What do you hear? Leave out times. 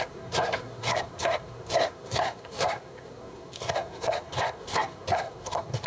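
Kitchen knife chopping fresh broad bean pods into thin rounds on a wooden cutting board.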